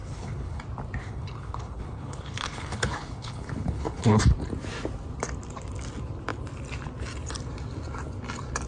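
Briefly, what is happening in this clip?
A person chewing and biting into a soft flour-tortilla taco of ground beef, lettuce and tomato close to the microphone: soft wet clicks and small crunches throughout.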